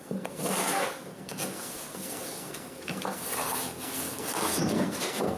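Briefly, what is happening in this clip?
Hand work on wood.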